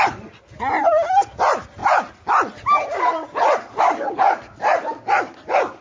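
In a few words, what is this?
dog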